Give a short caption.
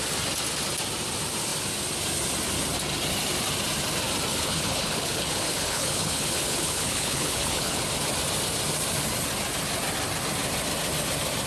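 Tractor engine and a tractor-mounted paddy harvester running together while cutting and threshing rice: a loud, continuous, even mechanical noise with no let-up.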